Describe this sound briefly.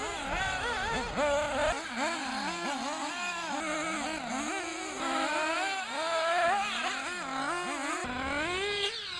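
Small 3.5cc nitro engines of 1/8-scale RC buggies revving up and down as they race, the pitch rising and falling constantly, with more than one engine heard at once.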